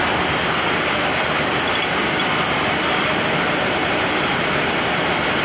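A metal-turning lathe running with a large roller chucked in it: a loud, steady mechanical din that does not change.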